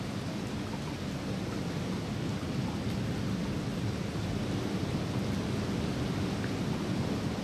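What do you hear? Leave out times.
Steady rain falling onto the water of a swimming pool, an even hiss with no distinct drops standing out.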